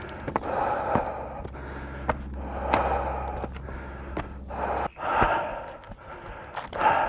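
A hiker breathing hard on a steep uphill climb, one heavy breath every second and a half to two seconds, with short clicks of boots on loose rock between the breaths.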